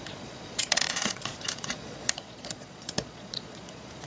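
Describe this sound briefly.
Small 1x1 LEGO bricks clicking and rattling as fingers press them onto a brick-built figure: a scattered run of light plastic clicks.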